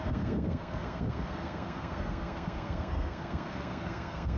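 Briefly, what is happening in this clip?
Deutz-Fahr 6185 TTV tractor's six-cylinder diesel engine running at idle just after a cold start, with a few irregular louder low thumps.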